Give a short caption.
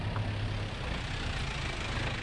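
Outdoor market ambience.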